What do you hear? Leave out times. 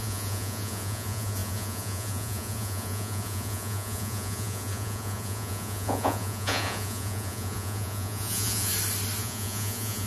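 A beef fillet sizzling as it sears in a scorching hot frying pan with a little oil, over the steady hum of a cooker-hood extractor fan.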